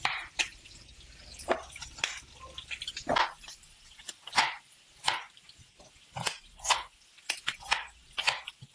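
Cleaver cutting white radish and carrot on a thick round wooden chopping board: a string of irregular crisp knocks, about one or two a second, each one the blade going through the vegetable and striking the wood.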